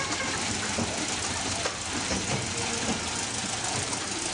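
Small tourist road train heard from aboard its open carriage: the engine running while the carriage rattles and jolts with many short knocks.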